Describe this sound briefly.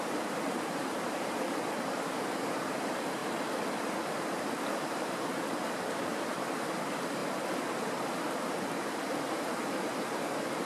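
Shallow mountain stream rushing over a stony bed and small riffles: a steady, unbroken sound of running water.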